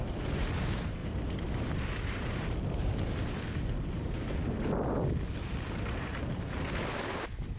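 Wind buffeting the microphone while skiing downhill, with the skis hissing over packed snow in swells about once a second as the skier turns. The ski hiss stops about three-quarters of the way through, leaving the wind rumble.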